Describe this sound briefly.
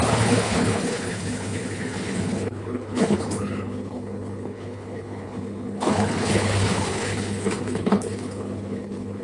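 Industrial lockstitch sewing machine stitching a garment: its motor hums steadily, with several short bursts of fast stitching as the fabric is fed through.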